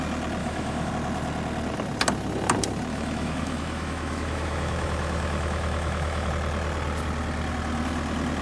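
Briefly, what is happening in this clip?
Mini excavator engine running steadily.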